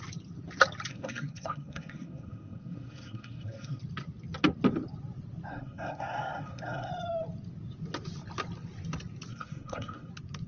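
A rooster crows once, about five and a half seconds in, the call ending in a falling note. Sharp clicks and knocks from fishing rods and reels being handled come and go, the loudest about half a second in and again around four and a half seconds in.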